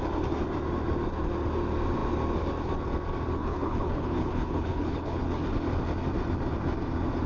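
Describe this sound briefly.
Go-kart engine running hard at racing speed, heard from on board the kart.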